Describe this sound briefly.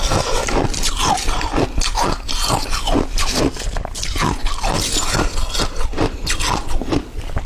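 Close-miked crunching and chewing of mouthfuls of crushed slushy ice, packed with rapid crackling crunches, with a metal spoon scraping ice out of a plastic tub.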